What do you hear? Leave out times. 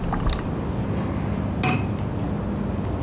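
Telephone ringback tone.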